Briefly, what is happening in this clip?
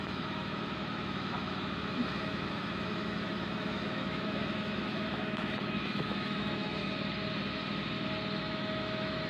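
Fire appliance diesel engines running steadily at a building fire, with a fast low pulsing and several steady tones.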